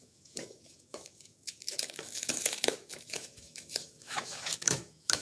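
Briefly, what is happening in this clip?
A knife cutting and scraping through a foam pool noodle: irregular scratchy, tearing strokes in clusters with pauses between.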